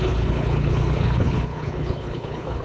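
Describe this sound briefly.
Motor scooter's engine running while riding along, its pitch shifting a little with the throttle.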